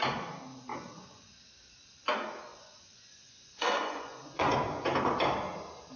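Sharp knocks and clanks on a car's sheet-metal body, each with a short ring, at uneven intervals and with three in quick succession in the second half: trim and body parts being worked loose from an old Toyota Land Cruiser.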